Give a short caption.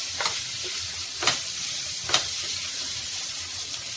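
Prawns and cockles sizzling as they fry in chili paste in a non-stick frying pan.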